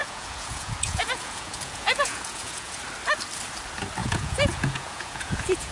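A dog giving short, high, squeaky yelps over and over, about one a second. Low thumps come in between, a few seconds in.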